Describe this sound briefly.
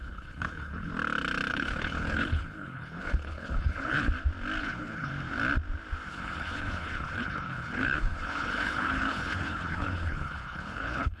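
Dirt bike engine revving hard and falling back again and again as it is ridden around a motocross track, heard from the rider's helmet with wind rushing over the microphone. Sharp knocks and clatter come as the bike hits bumps.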